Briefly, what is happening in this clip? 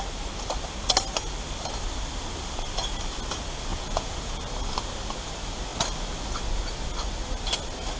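Scattered, irregular small clicks and taps from hands working a small object, over a steady low rumble.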